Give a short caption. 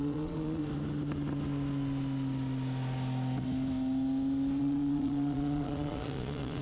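Triumph Speed Triple R's 1050 cc inline-three engine running under way on the road.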